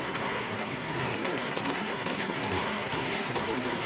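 Green chicken curry simmering in a pot over a gas flame: a steady hiss with faint bubbling pops.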